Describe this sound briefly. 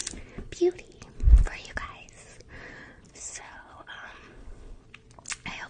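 A woman whispering close to the microphone, with small clicks throughout.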